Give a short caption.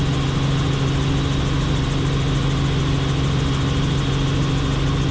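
Helicopter engine and rotors running steadily: a constant loud drone with a strong low hum that does not change.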